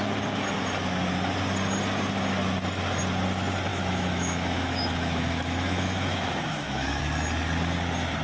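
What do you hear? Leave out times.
Caterpillar D6R XL bulldozer's diesel engine running steadily.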